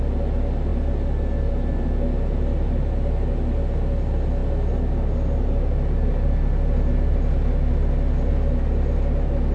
Świnoujście, Polska - Ferry Tales
Zoom F6, Superlux S502, Rode NTG4. Karsibor 4 Ferry on the go. Karsibór ferry is one of my very first and intimate noise experiences. Since next summer it will be shut down. So I decided to record it as extensibely as much as posiible and prepare VR sound experience. This is one of first day (night) recordings. Hot and calm august nigth, no people, empty ferry.
Just before the Ferry stops running (someday in 06.2023) I would like to arrange a festival of listening to it. Stay tuned.
województwo zachodniopomorskie, Polska, 9 August 2022, 23:54